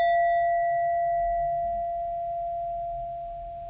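A single bell-like chime struck once just after the start, a clear ringing tone with a couple of higher overtones, sustaining and slowly fading.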